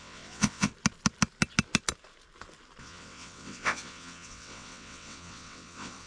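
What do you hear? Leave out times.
Kebabs sizzling on a clay barbecue.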